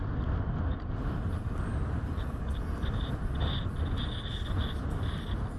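Strong wind buffeting a camera's microphone as a steady low rumble, with water rushing and splashing. A faint high whistle comes and goes over it.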